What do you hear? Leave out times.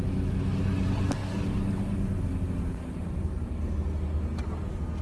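Off-road 4x4 engine running steadily at low speed on a dirt trail, a loud even drone.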